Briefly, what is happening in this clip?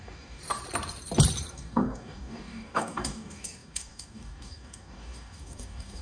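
Metal horse tack, the buckles and fittings of saddles and bridles, clinking and knocking in a few scattered strikes.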